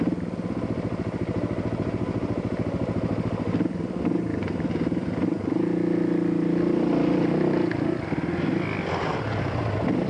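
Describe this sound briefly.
Off-road motorcycle engine running as the bike is ridden over a rocky trail, its revs rising and falling.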